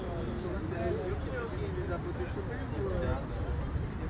Leisure on Île saint Louis. People laughing, eating and drinking on Quai de Bourbon. Binaural recording.